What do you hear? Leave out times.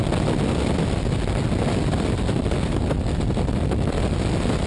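Light aircraft engine droning steadily with wind rushing past the open door.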